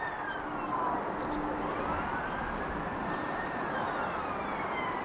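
Emergency vehicle siren wailing, its pitch rising and falling slowly, twice over, above a steady background hiss.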